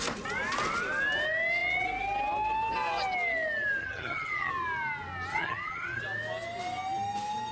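Fire engine siren wailing, its pitch slowly rising for about two and a half seconds, falling for about as long, then rising again.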